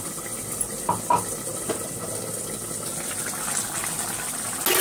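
Drumstick masala curry bubbling at a boil in a kadai over a high flame, a steady sputtering hiss. Two light clinks come about a second in, and a brief loud clatter near the end.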